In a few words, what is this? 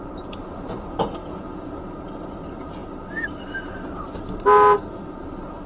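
car horn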